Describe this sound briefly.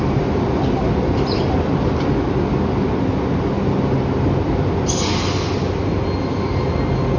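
DART light rail train pulling away along the platform.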